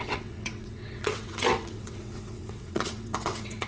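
A few soft scrapes and taps as vegan butter is scraped out of a plastic tub into a steel pot of mashed potatoes. The loudest comes about one and a half seconds in.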